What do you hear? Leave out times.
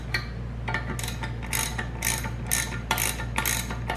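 Ratchet wrench clicking in repeated runs as its handle is swung back and forth, turning the nuts down on the studs of a homemade valve spring compressor to compress the valve springs.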